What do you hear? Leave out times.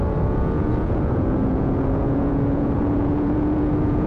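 Suzuki Hayabusa's 1300cc inline-four accelerating hard from a standing start in a drag race.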